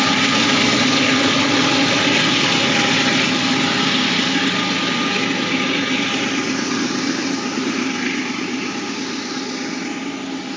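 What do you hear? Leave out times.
Canadian Pacific diesel freight train running away into the distance, its engine hum and rail noise fading steadily.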